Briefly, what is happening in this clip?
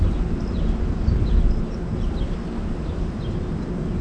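Open-air ambience: a low, uneven rumble with faint, scattered bird chirps.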